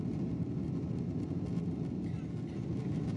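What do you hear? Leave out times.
Steady cabin noise inside a Boeing 777-200ER airliner in flight: an even, low rumble of engines and airflow at the rear of the cabin.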